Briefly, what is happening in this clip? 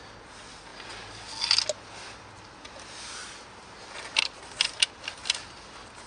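Steel links of a Maggi Trak snow chain clinking and its tensioning mechanism clicking as the chain is handled and tightened on a car wheel.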